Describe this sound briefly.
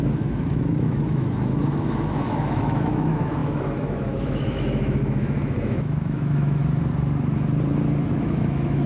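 Heavy diesel dump trucks driving past one after another, their engines running loud and close, with horn toots among them.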